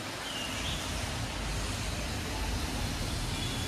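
Steady rumble and hiss of road traffic inside a road tunnel, with no clear single event standing out.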